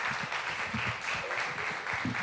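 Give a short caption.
Audience applauding.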